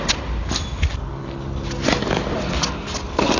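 Tennis ball being struck by rackets and bouncing on a hard court during a rally: a series of sharp pops and thuds, the loudest about one and a half seconds in.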